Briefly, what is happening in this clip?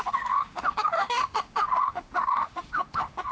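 Chickens clucking continuously, with a turkey gobbling among them.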